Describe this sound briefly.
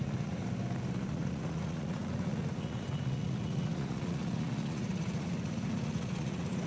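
Road traffic on a rain-soaked, flooded road: a steady hiss of rain and tyres in water, with engines running.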